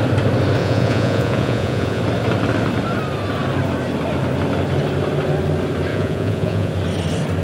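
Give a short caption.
Engines of a field of dirt-track race cars, heard faintly and far off.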